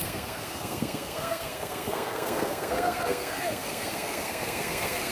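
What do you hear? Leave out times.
Large diesel tour coaches running slowly as they turn and pull past close by, their engines a steady low rumble, with several short air-brake hisses at intervals.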